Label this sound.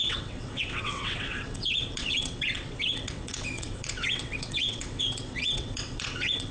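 budgie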